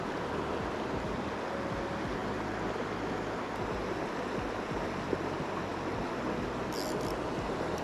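Steady rush of a shallow river flowing over stones. Near the end come a few faint clicks in quick succession as the spinning reel is handled.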